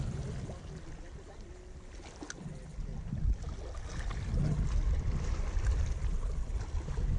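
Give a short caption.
Wind buffeting the microphone in an uneven low rumble, over small waves lapping against the rocks of a jetty.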